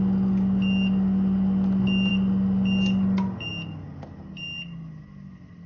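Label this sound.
heat pump water heater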